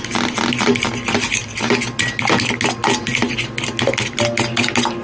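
Metal fork beating egg yolks in a ceramic bowl: rapid, irregular clicking and tapping of the fork against the bowl, thinning out and stopping near the end.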